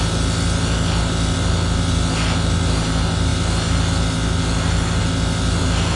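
Small airbrush compressor running with a steady motor hum and buzz, under the hiss of air and paint spraying from a gravity-feed airbrush.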